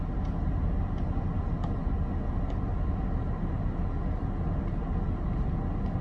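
Car engine idling, a steady low rumble heard from inside the cabin, with a few faint clicks.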